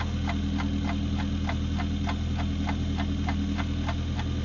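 1987 Suzuki Samurai's 1.3-litre four-cylinder engine idling steadily while it warms up, with a light, even ticking about four times a second.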